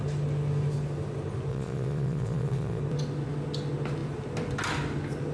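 Steady low electrical hum of the drink vending machines' cooling units, with two light knocks near the end.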